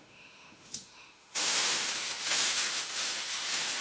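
Shopping bag and wrapping rustling as a garment is pulled out. The rustling starts suddenly about one and a half seconds in and keeps going loudly.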